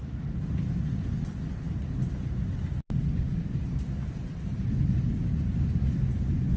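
Thunder rumbling low and continuously during a thunderstorm, swelling louder about a second after a lightning flash, over a faint hiss of rain. The sound drops out for an instant about three seconds in.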